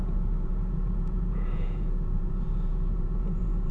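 Steady low mechanical rumble with a faint constant hum, even in level and unbroken throughout.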